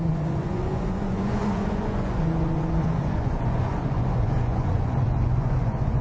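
Passat 2.5 V6 TDI diesel with a straight-through exhaust and the catalytic converter cut out, heard from inside the cabin while accelerating. Its engine note rises for about three seconds, then eases into a steady drone with road noise.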